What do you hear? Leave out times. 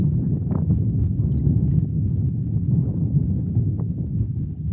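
Wind buffeting the microphone in a steady low rumble on choppy water, with water lapping at a kayak hull and occasional knocks and clicks from handling the fishing gear.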